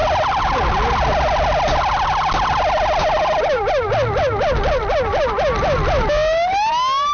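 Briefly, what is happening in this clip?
Police car siren sounding loudly.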